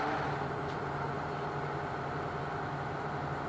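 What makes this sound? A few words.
diesel engine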